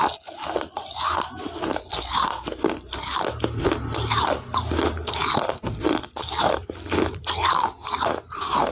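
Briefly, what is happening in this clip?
Crunching and chewing mouth sounds made right against a lapel microphone: a dense, rapid run of crisp crunches and wet clicks.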